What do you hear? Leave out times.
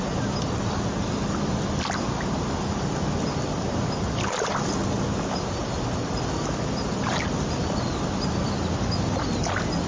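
Calm sea water lapping gently at a shallow pebble shore.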